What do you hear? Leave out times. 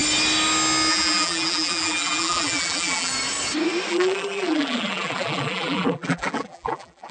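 Small bench belt sander running with a piece of wood pressed against its narrow belt: the motor hum rises as it spins up, and steady sanding noise follows.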